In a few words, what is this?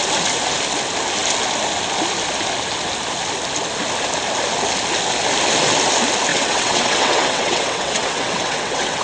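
water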